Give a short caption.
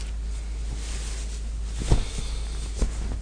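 Knit sweater fabric rustling as it is pulled on over the head and tugged down, with a few soft knocks.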